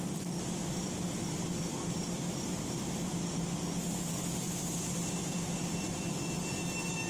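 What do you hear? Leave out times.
Long Island Rail Road M7 electric train standing at the platform with a steady loud hum from its onboard equipment.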